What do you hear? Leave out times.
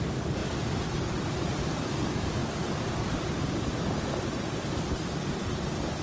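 Wright R-1820 Cyclone nine-cylinder radial engines of a B-17 Flying Fortress idling together with propellers turning: a loud, steady low rumble that does not change.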